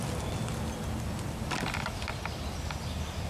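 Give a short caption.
Outdoor ambience.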